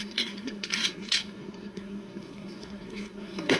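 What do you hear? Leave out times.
Hard plastic toy motorcycle parts clicking and snapping as the Kamen Rider Wizard Machine Winger bike is split apart and folded into its flying form: about a dozen sharp, irregular clicks.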